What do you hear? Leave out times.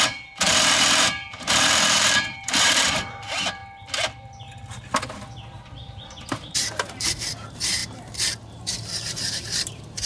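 Impact wrench hammering a driveshaft U-joint flange bolt loose while a ring spanner holds the nut.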